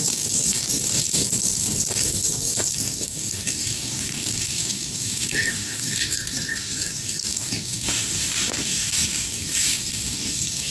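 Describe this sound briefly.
Grass and scrub fire crackling faintly over a steady hiss, with scattered sharp pops.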